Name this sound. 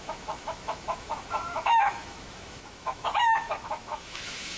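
chicken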